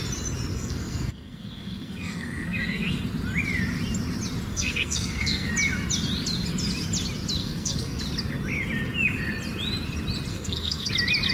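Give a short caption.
Birds chirping and singing, in repeated bouts of fast, high trilling notes over a faint steady background hiss.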